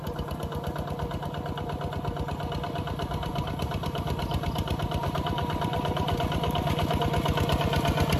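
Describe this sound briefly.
Single-cylinder diesel engine of a two-wheel walking tractor running steadily under load as it pulls a disc plough through wet soil.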